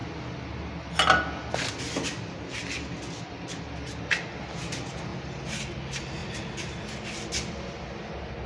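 Light clicks and knocks from a chrome wall-mounted bath mixer being handled during fitting, the loudest a short metallic clink about a second in, over a steady low hum.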